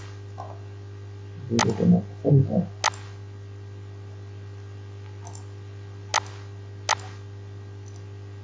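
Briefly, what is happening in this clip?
Computer mouse clicking as menus are worked.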